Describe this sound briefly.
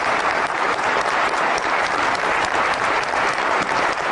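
A large audience applauding steadily, many hands clapping together in a big hall.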